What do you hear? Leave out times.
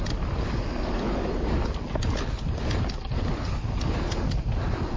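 A mountain bike riding a dirt trail: a steady rumble of wind on the camera microphone and tyres on dirt, with frequent sharp clicks and rattles from the bike over the bumps.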